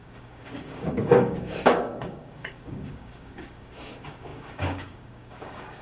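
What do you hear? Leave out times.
Clothes being loaded into a clothes dryer: a handful of irregular knocks, clunks and rustles, with a faint steady low hum underneath.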